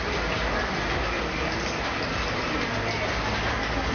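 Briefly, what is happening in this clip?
Steady rain, an even dense hiss, with a few faint ticks of drops.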